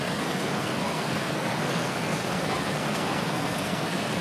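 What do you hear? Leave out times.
Steady rain, an even unbroken hiss with no thunder.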